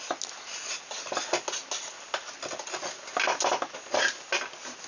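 Light clicks and taps of hands fitting fishing line and a mousetrap's wire arm onto a homemade mousetrap car with a metal DVD-drive chassis. The clicks are scattered and come thickest between about three and a half and four and a half seconds in.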